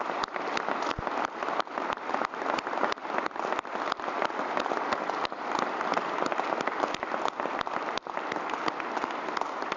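Large audience and officials on stage giving sustained applause, a dense mass of hand claps in a large hall, going on for the whole stretch.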